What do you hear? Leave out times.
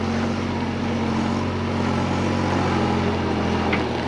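Site dumper's diesel engine running as it is driven, steady for long stretches with its pitch shifting as the throttle changes.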